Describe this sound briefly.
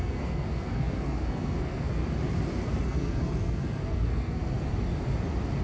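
Long Island Rail Road M7 electric multiple-unit train, 12 cars, pulling out and rolling past, a steady low rumble of wheels and motors.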